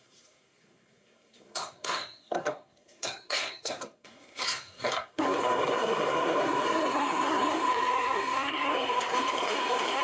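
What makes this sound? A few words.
power tool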